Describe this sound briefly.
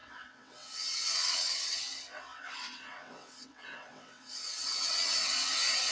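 A gouge cutting a dry timber spindle as it spins on a wood lathe: three hissing passes as the shavings peel off.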